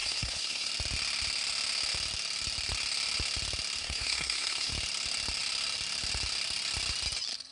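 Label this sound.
impact wrench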